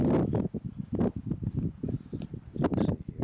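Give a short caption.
Wind buffeting the camera microphone in loud, low, rumbling gusts while the camera is walked along.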